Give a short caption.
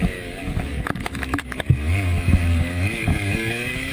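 KTM 300 two-stroke dirt bike engine revving up and down over and over as it is ridden through a muddy field.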